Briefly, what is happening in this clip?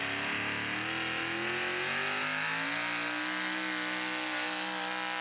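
A 6,400 lb Pro Stock 4x4 pulling truck's engine running at high revs under full load as it drags a weight-transfer sled.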